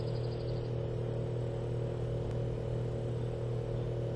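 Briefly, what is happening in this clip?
A steady low hum runs throughout.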